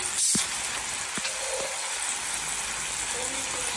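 Chicken wings and sliced onions sizzling steadily in a frying pan, with a short loud hiss about half a second in and a couple of light knocks.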